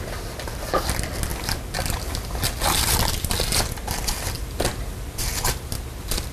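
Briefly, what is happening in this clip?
A sealed trading-card hobby box being unwrapped and opened: faint tearing and crinkling of its wrapping and cardboard, with scattered taps and rustles as the box and its packs are handled, and a couple of longer tearing stretches.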